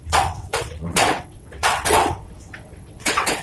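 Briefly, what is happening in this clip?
Light kitchen clatter.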